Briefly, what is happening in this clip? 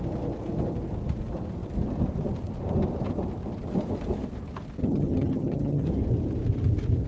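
Rolling anvil thunder from an overhead thunderstorm, rumbling almost without a break.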